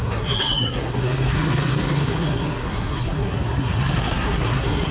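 Motor scooters running in street traffic, a steady low engine rumble that swells for a second or so as one comes closer.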